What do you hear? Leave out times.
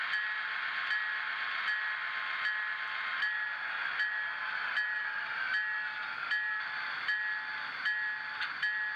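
Onboard sound of a model Amtrak F40 diesel locomotive, played through a small speaker.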